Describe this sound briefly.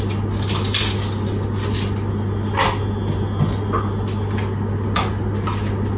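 Cabbage leaves being peeled off the head and handled on a wooden chopping board: scattered crisp crunches, rustles and light knocks.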